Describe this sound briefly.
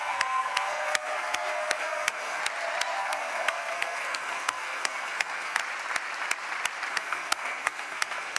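A large crowd applauding steadily.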